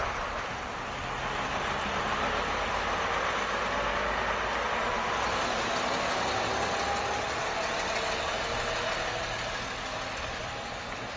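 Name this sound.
road traffic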